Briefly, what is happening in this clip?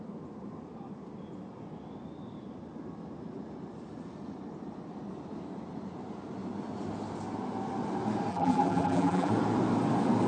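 Electric street trams passing close on the street track.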